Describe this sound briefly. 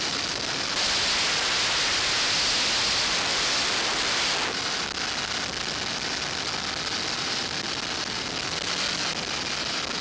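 Motorcycle riding at road speed.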